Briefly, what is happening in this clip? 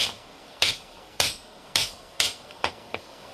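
Hand hammer forging a red-hot iron shovel blade.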